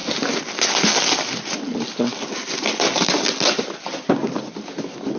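Packaging being opened by hand: irregular crinkling and rustling of the wrapping, with many sharp crackles.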